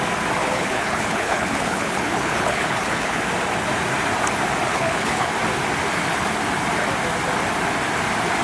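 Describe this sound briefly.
Steady outdoor background noise: an even hiss with no distinct events, holding one level throughout.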